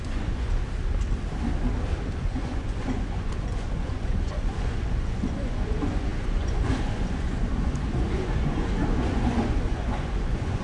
light rain, people seeking for hiding on the pier
Sopot, Poland, 14 August